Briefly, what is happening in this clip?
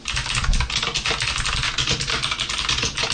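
Typing on a computer keyboard.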